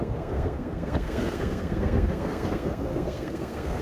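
Strong wind buffeting the microphone over a choppy sea, with waves washing along a fishing boat's hull.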